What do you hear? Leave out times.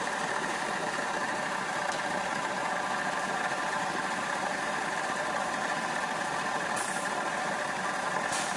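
Thermoforming packaging machine running steadily, a dense mechanical hum.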